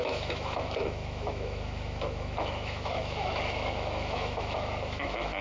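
Irregular clicks of typewriter keys being struck, thick in the first second, sparse in the middle and bunching up again near the end, over a steady low electrical hum.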